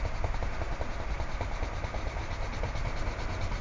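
Colored pencil scratching across paper in quick, rhythmic back-and-forth coloring strokes.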